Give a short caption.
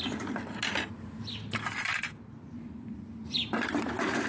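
Rusty scrap metal, pipe and wire being handled and piled onto a plastic tub: irregular clinks, scrapes and rattles, with the odd sharper knock.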